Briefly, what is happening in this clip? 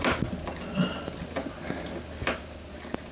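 Scattered clicks and knocks of a hand screwdriver working a screw into the wall for a curtain-rod bracket.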